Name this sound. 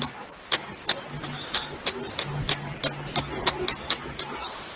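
mouse click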